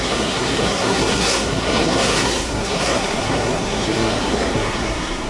BoulogneSur Mer-Sea wall
Surf resonating in a pipe through the sea wall